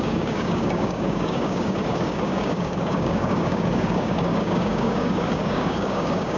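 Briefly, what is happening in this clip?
An engine running with a steady hum.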